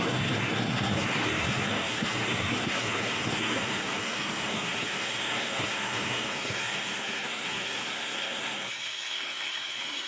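Moringa drumstick pieces sizzling loudly in hot oil in a metal pan, freshly added and stirred with a spatula. The sizzle is strongest at first and eases a little near the end.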